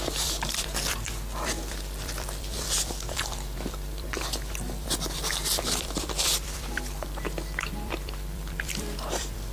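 Close-miked sounds of a person biting into and chewing a large, soft snow-skin mochi (xuemeiniang) with a runny filling: a string of short, sticky mouth clicks and wet smacks over a faint steady hum.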